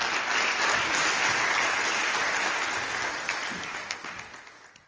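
Audience applauding, a dense steady patter of many hands that fades away near the end and is then cut off.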